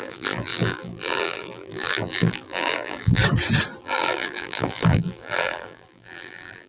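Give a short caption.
A man panting and breathing hard during box jumps on a staircase, with dull thuds of his feet landing on the steps.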